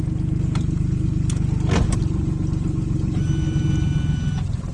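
A small boat's outboard motor running steadily at low speed, with a few sharp knocks in the first two seconds. Past the middle there is a steady high beep that lasts about a second.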